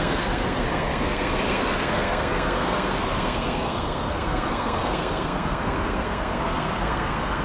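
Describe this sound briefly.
Wind rushing over the microphone: a steady, even noise, heaviest in the low end.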